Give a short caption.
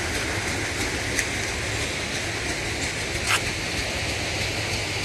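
Steady rush of flowing spring water, with two or three faint ticks.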